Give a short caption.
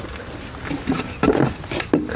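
A few scattered wooden knocks as pallet boards are handled and set down on a sheet of OSB.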